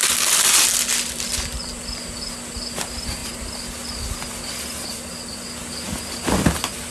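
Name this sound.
plastic bag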